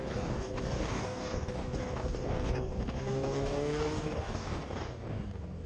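Sport motorcycle riding along a road, picked up by a helmet-mounted camera: steady wind rush over the microphone with the engine's drone beneath. A faint tone rises a little about three and a half seconds in.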